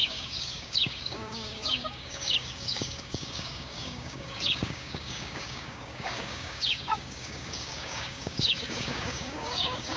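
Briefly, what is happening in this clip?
Chickens clucking amid a steady chatter of short, high bird chirps.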